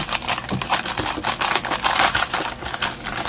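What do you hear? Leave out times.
Plastic mailer envelope crinkling and crackling as it is handled and torn open by hand, in a rapid run of small crackles.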